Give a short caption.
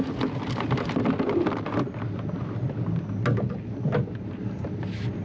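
Mud crabs being tipped out of a wet collapsible crab pot into a plastic tub.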